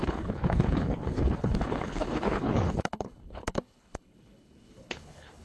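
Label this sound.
wind noise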